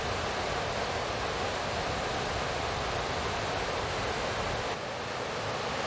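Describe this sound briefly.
Steady, even rushing noise with no pitch or rhythm.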